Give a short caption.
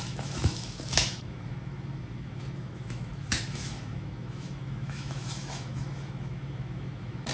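Hands unboxing and handling toys and their packaging: scattered light clicks and brief rustles, a few sharper clicks among them, over a low steady hum.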